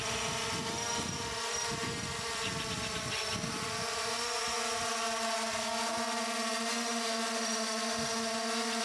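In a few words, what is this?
drone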